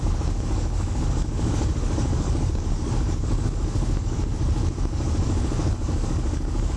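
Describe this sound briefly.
Loud, steady cabin noise of a Robinson helicopter in forward flight: engine and rotor drone with rushing air, unbroken and heaviest in the deep bass.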